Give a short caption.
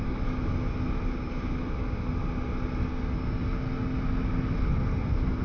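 Yamaha WaveRunner jet ski's engine running at speed with a steady pitch, over the rush of wind and water spray against the hull.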